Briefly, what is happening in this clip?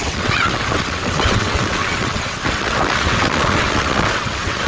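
Wind buffeting the microphone: an uneven, gusty low rumble.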